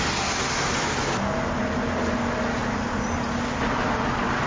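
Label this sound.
traffic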